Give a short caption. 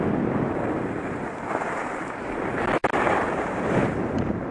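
Wind rushing over a helmet camera's microphone while skiing downhill, mixed with the hiss and scrape of skis on groomed snow, swelling and easing with the turns.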